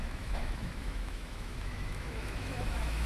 Jacksons of Reading, Jacksons Corner, Reading, UK - Entering the auction at Jackson's of Reading, and attempting to pick up a bidding card
Jacksons of Reading was a family-owned department store in Reading opened in 1875 by Edward Jackson. The store was kept in the family, and traded goods to the public until December 2013. After its closure, in January 2014, all of the old shop fittings and fixtures were offered up for sale by public auction. This is the sound of me entering the auction from King's Walk, going into the labyrinthine system of rooms; and fighting my way to the offices to pick up my bidding card. You can get some sense of the numbers of people who turned up for the auction, in the level of chatter! Recorded on sound professional binaural microphones, stealthily worn in the crowd to document this momentous, collective experience of huge change and loss in the locality. This was recorded at the start of the auction, and various recordings follow in a sequence, documenting some of the historic moments that occurred while I was there, hoping to secure lots 74 and 75 (which I did not do!)
West Berkshire, UK, 4 January 2014